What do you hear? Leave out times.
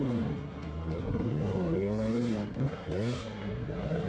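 Enduro dirt bike engine revved in repeated surges.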